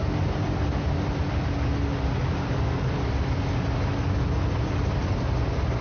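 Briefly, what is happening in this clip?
Engines of several vintage farm tractors running at low speed as they drive past one after another in a slow parade.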